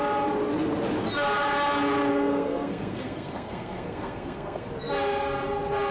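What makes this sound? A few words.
train horn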